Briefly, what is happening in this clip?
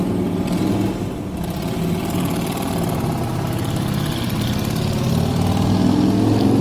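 A motor vehicle engine accelerating.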